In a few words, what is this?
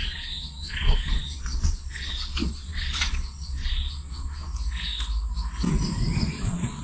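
frogs and insects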